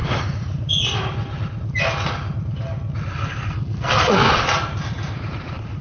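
Harley-Davidson Street Bob's V-twin engine idling steadily while a galvanised metal farm gate is pushed open. The gate gives a few rattles and creaks, with the loudest, a short squeal falling in pitch, about four seconds in.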